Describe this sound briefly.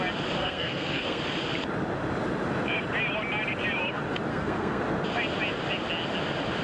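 Freight cars rolling across a steel girder railroad bridge: a steady, loud rumble of wheels on rail, with several stretches of short, high-pitched chirping sounds over it.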